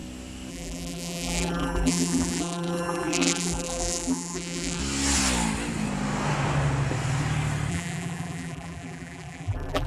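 Kawasaki Z250 motorcycle's parallel-twin engine accelerating past, its pitch rising and falling several times. About nine and a half seconds in it gives way to a steady hiss with a few sharp clicks.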